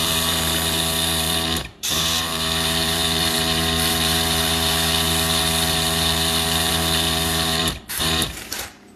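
Small airbrush compressor running with a steady hum and hiss, supplying an airbrush used for nail painting. It cuts out for a moment about one and a half seconds in, and again for about two seconds near the end before starting up again.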